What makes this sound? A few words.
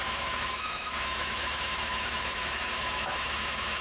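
band saw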